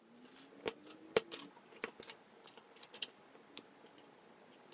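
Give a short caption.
K'NEX plastic rods and connectors being pressed and snapped together by hand: faint, irregular clicks and snaps, some coming in quick runs.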